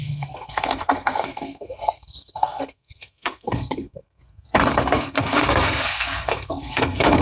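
Clatter and knocks as a corded circular saw is set on its aluminium guide rail, then, about four and a half seconds in, a dense burst of sawing noise lasting about three seconds as it cuts along the rail through a wooden plank. The audio is sped up, so the saw's sound comes out as a choppy rush rather than a steady whine.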